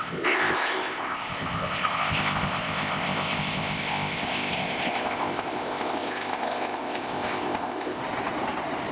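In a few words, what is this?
train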